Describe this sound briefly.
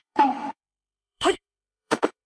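Domestic cat meowing repeatedly: about seven separate meows, some drawn out and some short and clipped, with silent gaps between them. The last one rises in pitch.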